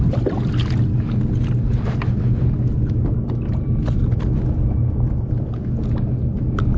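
Steady low hum of the kayak's Watersnake electric trolling motor, unchanging in pitch, with a few light clicks scattered over it.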